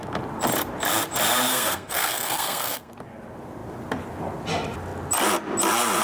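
Power ratchet with a 10 mm socket spinning in repeated whirring bursts, its motor pitch rising and falling, as it backs out wheel-opening screws. The bursts come in two groups, one early and one in the second half.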